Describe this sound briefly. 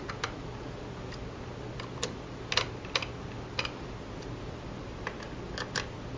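Irregular small metallic clicks and taps as a screwdriver and copper pillar screws knock against a dome camera's metal mounting plate while the screws are being fitted.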